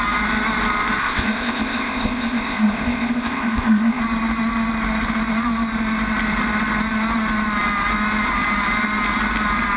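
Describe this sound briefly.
Enforcer Crackerbox RC boat's motor running flat out, heard from onboard the boat. Its pitch wavers slightly as the hull runs across chop, over a steady hiss of water spray.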